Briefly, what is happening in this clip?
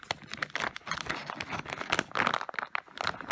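Small clear plastic bag of screws crinkling irregularly as hands twist and pull at it to get it open.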